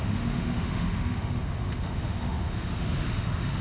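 Steady low rumble of street traffic and engines, with one sharp knock near the end.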